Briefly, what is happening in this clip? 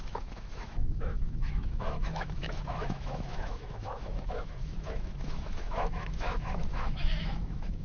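Dog making short, repeated calls scattered through the stretch, over a steady low rumble.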